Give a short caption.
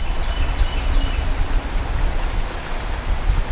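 Steady outdoor ambience of flowing river water, with wind rumbling on the microphone.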